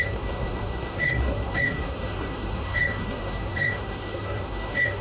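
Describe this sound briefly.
Panasonic SD-ZX2522 bread maker's touch control panel beeping as its button is pressed repeatedly.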